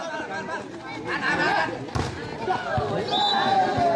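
Spectators chattering and calling out around a volleyball rally. A single sharp smack of the volleyball is heard about two seconds in, then a softer knock about a second later.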